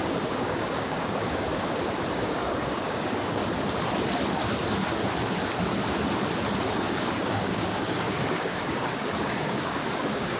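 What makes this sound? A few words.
stream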